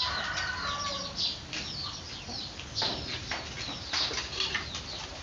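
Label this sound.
animal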